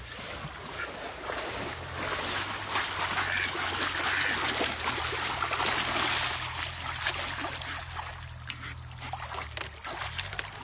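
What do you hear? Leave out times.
Duck quacking.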